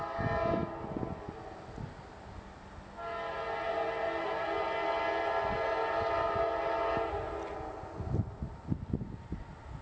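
Air horn of an approaching CSX freight train led by a GE CW44AC locomotive, sounding a multi-note chord: a blast at the start trailing off, then one long steady blast from about three to seven and a half seconds in. Gusts of wind rumble on the microphone underneath, loudest near the end.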